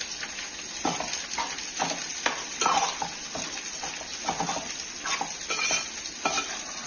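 A metal spoon stirring and scraping a thick chicken curry in a metal pot, in irregular strokes, over a steady sizzle of the curry cooking on the heat.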